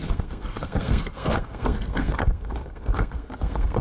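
Cardboard retail box and its card insert being handled and closed: irregular scrapes, taps and rustles of card against card.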